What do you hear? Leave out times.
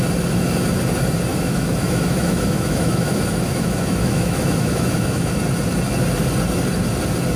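Steady cabin noise of a Boeing 717-200 on descent: an even roar of airflow and the drone of its rear-mounted Rolls-Royce BR715 turbofans, with a steady low hum underneath.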